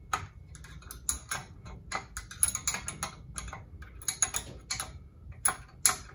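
A wrench backing off a steel nut on a bead roller's bearing-block bolt: a run of light, sharp metallic clicks in small irregular clusters.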